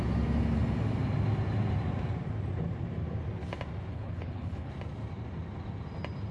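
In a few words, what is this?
bus engine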